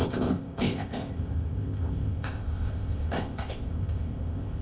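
Small metal clicks and scrapes of a toilet roll holder being worked onto its wall base while its tiny grub screw is turned with an Allen key: one sharp click a little under a second in, then a few faint scrapes.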